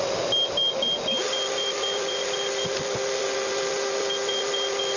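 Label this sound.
router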